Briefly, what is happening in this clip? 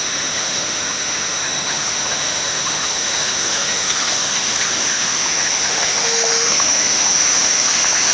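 Small rocky forest stream flowing and trickling over stones, a steady water hiss.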